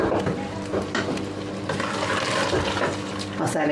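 Wooden spoon stirring thick mutton masala in a stainless steel pressure cooker, the masala sizzling on the heat. There are a couple of light knocks in the first half, and the sizzle is strongest in the second half.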